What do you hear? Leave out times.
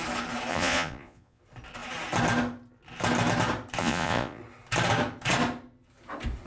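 DeWalt cordless driver driving a screw into a shower door's metal trim.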